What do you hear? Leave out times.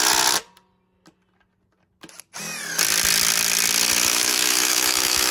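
Ryobi P238 brushless cordless impact driver driving a large lag bolt into a 4x6 wood beam, its hammer mechanism impacting steadily under load.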